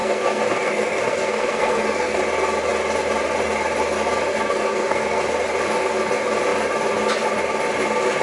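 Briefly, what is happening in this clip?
An air compressor runs with a steady mechanical drone.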